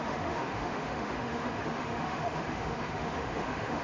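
Industrial jacquard looms weaving wool at full speed: a loud, steady mechanical clatter.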